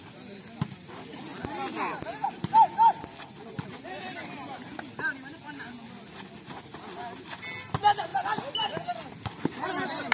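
A volleyball rally: several sharp slaps of the ball being served and struck by hand, the first just after the serve toss, with players and onlookers shouting between the hits.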